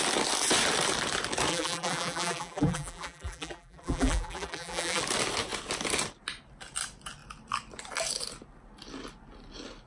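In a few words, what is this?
plastic bag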